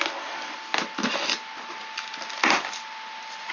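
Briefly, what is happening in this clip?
Cardboard shipping box being opened by hand.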